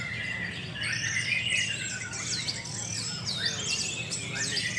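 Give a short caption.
Many caged orange-headed thrushes (anis merah) singing at once in a songbird contest: a dense, unbroken chorus of overlapping whistles, warbles and quick chirps, over a steady low hum.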